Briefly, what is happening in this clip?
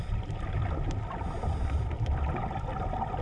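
Scuba diver's breathing through a regulator, heard underwater.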